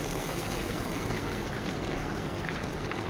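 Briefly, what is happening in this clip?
Hot oil sizzling and crackling steadily around breaded chicken pieces deep-frying in a pan, with many small pops.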